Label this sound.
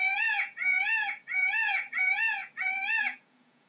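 peacock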